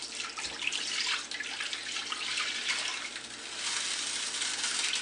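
Coconut milk pouring in a steady stream from a plastic bowl into a wide pan.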